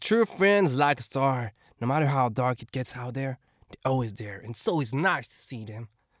Speech > Solo speech
Surfer dude - A true friend is like a star 2
Subject : Recording my friend going by OMAT in his van, for a Surfer like voice pack. Date YMD : 2025 August 06 Location : At Vue de tout albi in a van, Albi 81000 Tarn Occitanie France. Shure SM57 with a A2WS windshield. Weather : Sunny and hot, a little windy. Processing : Trimmed, some gain adjustment, tried not to mess too much with it recording to recording. Done inn Audacity. Some fade in/out if a oneshot. Notes : Tips : Script : A true friend is like a star, no matter how dark it gets out there, they're always there and always nice to see them.
France, August, VA, Adult, 20s, Male, Surfer, A2WS, RAW, FR-AV2, SM57, mid-20s, In-vehicle, 2025, Mono, English-language, Dude, Single-mic-mono, Tascam, philosophical-bro, Cardioid, Voice-acting